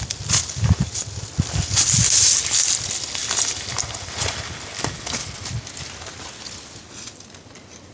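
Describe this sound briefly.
Footsteps crunching through dry leaf litter and brush, with twigs snapping and branches brushing past in an irregular crackle.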